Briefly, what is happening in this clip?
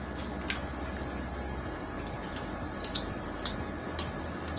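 Close-miked eating: wet chewing with irregular sharp lip and tongue clicks and smacks as rice and fried chicken are eaten.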